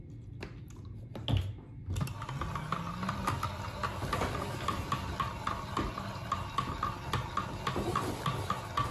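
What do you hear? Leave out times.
Mini makeup brush washing machine running a rinse cycle, a small motor spinning water in the tub.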